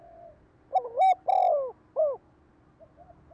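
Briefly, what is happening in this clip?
Spotted dove cooing repeatedly.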